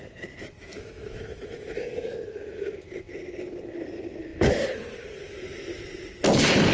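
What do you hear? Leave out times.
Consumer canister firework shell going off inside an HDPE mortar tube.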